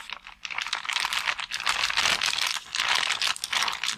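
A plastic flour bag crinkling as it is tipped and shaken to pour flour into a cup: a dense, rapid crackle.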